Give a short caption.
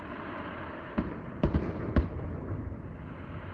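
Aerial fireworks going off.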